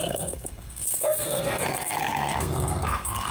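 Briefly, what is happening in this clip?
A she-wolf and a female Kangal dog growling and snarling at each other in a confrontation.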